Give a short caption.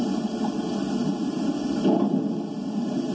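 Underwater ocean noise from a hydrophone feed played over a speaker: a steady low hiss.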